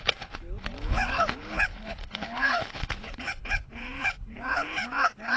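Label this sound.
goose call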